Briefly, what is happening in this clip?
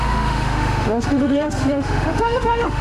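Motorcycle engine running at low revs with evenly spaced firing pulses.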